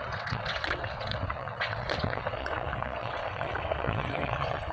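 Pot of stingray with coconut milk boiling over a wood fire: a steady bubbling hiss with scattered small pops and crackles.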